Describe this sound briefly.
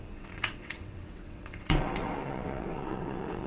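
Handheld gas torch being lit.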